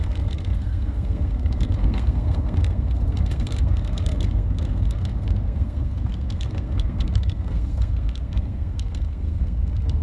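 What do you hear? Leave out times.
Car driving on a gravel road, heard from inside the cabin: a steady low rumble of engine and tyres, with scattered sharp ticks.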